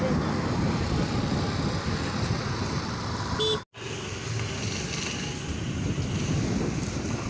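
Road traffic heard from a moving two-wheeler, a steady rush of engine, tyre and wind noise, with short horn toots about half a second and three and a half seconds in. The sound cuts out for an instant at an edit just after the second toot.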